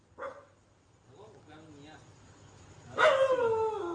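Dog barking: a short bark about half a second in, then a loud, long cry falling in pitch near the end.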